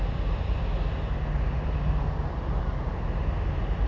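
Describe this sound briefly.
Steady low outdoor rumble.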